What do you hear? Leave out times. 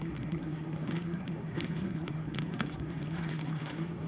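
A knife blade cutting and crumbling a bar of soap scored in a wavy pattern: a stream of small crisp crackles and scrapes as the pieces break away, coming in denser spells. A faint low hum runs underneath.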